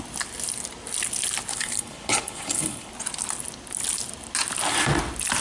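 A metal spoon stirring chopped raw chicken coated in curry seasoning in a plastic container: irregular wet squishes and scrapes, a few to the second.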